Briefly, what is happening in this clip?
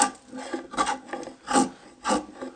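Draw knife pulled repeatedly through black locust, stripping the bark and shaving one side of the log flat.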